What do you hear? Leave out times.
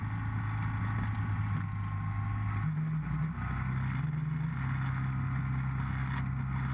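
Rans S7S's Rotax 912 four-cylinder four-stroke engine and propeller running steadily at low power while the plane taxis on the ground.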